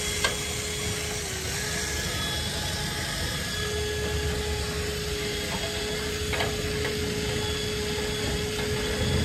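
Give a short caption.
Cordless drill spinning a flexible rotary dryer-vent cleaning rod inside the vent duct.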